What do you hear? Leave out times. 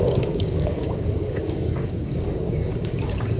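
Water splashing and trickling against a kayak, with scattered small sharp drips and clicks.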